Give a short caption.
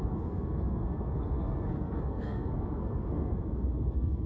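Steady low rumble of a moving passenger train, heard from inside the carriage, with a few faint clicks.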